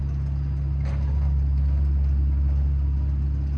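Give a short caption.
Steady low drone at a fixed pitch, like a vehicle running at a constant speed.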